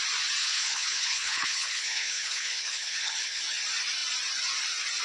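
Steady loud hiss with no pitch or rhythm, the background noise of the tunnel footage's audio.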